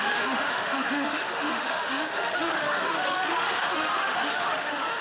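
Studio audience laughing: a sustained wash of many people's laughter that slowly tails off near the end.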